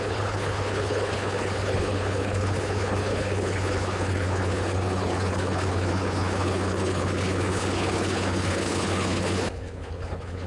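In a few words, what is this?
tractor engine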